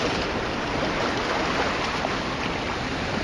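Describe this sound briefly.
Ocean surf washing over rocks, a steady rushing noise.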